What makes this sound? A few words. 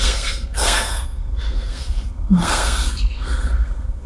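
breathing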